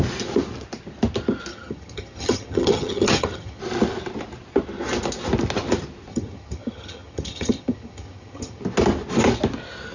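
Unboxing sounds: a cardboard box and the parts and packaging inside it being handled, with irregular clicks and knocks over light rustling.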